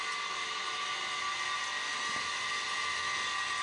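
A small electric motor running steadily with a constant high whine.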